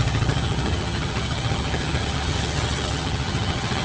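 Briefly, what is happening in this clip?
Sawmill band saw running steadily with a constant low hum while it rips a mango log fed through on the carriage.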